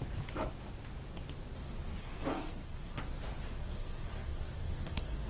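A few scattered computer keyboard keystrokes, sharp single clicks spaced a second or more apart, over a faint steady low hum.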